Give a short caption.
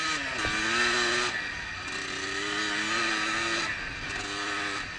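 Enduro dirt bike engine, heard up close from the bike, revving up and down again and again as it is ridden over rough off-road trail.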